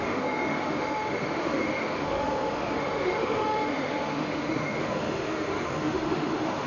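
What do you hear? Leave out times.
Sanitaire commercial upright vacuum cleaner running steadily, its head pushed across bare ceramic tile: an even motor-and-airflow noise with a thin steady whine in it.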